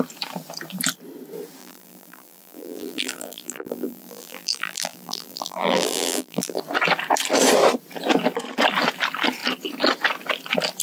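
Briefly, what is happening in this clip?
Close-miked mouth sounds of eating spicy hot pot (malatang): wet chewing and crunching of its vegetables, noodles and tofu skin.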